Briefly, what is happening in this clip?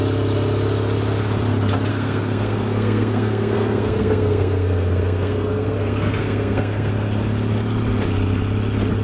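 Case 2294 tractor's turbocharged six-cylinder diesel running steadily under load while pulling a large square baler, with the baler's mechanical clatter alongside.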